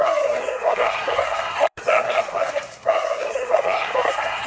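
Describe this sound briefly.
Dogs barking in quick, overlapping runs of barks and yelps: street dogs confronting a German Shepherd.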